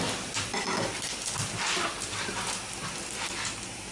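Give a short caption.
Hot fat sizzling in a frying pan as fried egg-and-cheese cutlets are lifted out, with several sharp knocks and scrapes of the utensils against the pan and plate.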